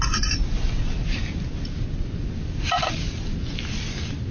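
Light metallic clinks of camping-stove and cook-pot parts being handled: a few quick ringing clinks near the start, then a sharper double clink about three seconds in.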